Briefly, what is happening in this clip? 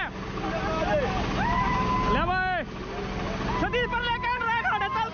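Two diesel tractor engines, a Swaraj 855 FE and a Massey Ferguson 9500, running hard under load as they pull against each other in a tug-of-war.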